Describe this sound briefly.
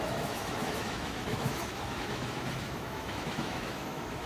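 EF65 electric locomotive standing with its air compressor running, a steady low pulsing mechanical rumble.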